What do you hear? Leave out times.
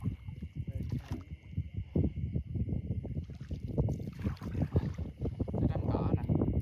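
Water swishing and splashing in a continuous, irregular rhythm as someone wades through shallow floodwater among rice-field grass.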